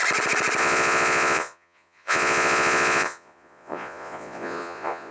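Airsoft gun firing on full auto in rapid, even bursts: the tail of one burst, then a burst of about a second and a half, then a shorter one. About three and a half seconds in, the firing gives way to quieter rustling.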